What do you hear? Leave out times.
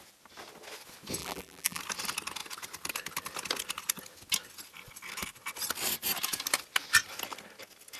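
Irregular clicking, tapping and scraping of a soldering iron and metal parts on a CRT TV's circuit board and heatsink as the horizontal output transistor is desoldered and worked loose.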